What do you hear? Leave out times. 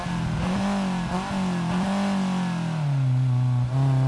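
BMW E30 M3 Sport Evolution's four-cylinder engine at full throttle on track, heard from inside the car with its intake and exhaust.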